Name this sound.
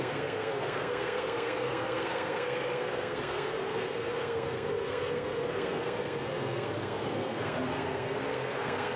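race car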